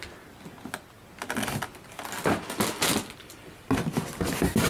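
Hands rummaging among plastic toiletry bottles in a cardboard box: scattered clicks and knocks of plastic and cardboard, growing busier from about three and a half seconds in.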